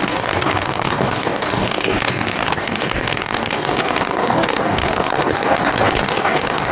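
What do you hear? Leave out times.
Ground fountain firework spraying sparks with a dense, continuous crackle of many tiny pops that keeps up steadily throughout.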